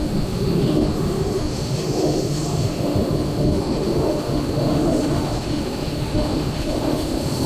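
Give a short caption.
Marsh ambience: scattered bird chirps and a steady high insect drone, over an uneven low rumbling noise.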